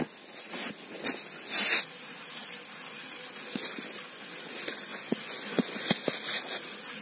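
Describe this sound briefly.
Ice auger drilling a fishing hole through river ice.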